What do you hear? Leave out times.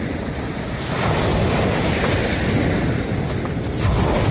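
Small surf breaking and washing up a sandy beach, with wind buffeting the microphone.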